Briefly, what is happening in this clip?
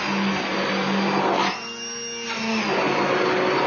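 Electric immersion (stick) blender whirring as it purées cooked pumpkin in a tall beaker. It runs in several stretches that ease off and pick up again.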